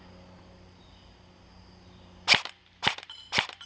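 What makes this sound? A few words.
airsoft gun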